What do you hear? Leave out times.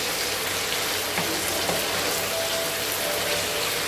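Chicken curry sizzling gently in the pan, a steady hiss of frying as the oil separates from the gravy: the sign that the dish is done.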